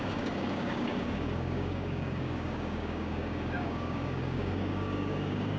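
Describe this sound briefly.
Diesel semi-truck engine running steadily.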